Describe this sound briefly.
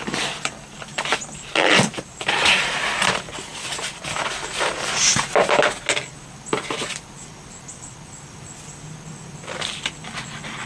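Paper and cardboard packaging being handled and unwrapped by hand: irregular bouts of rustling and crinkling.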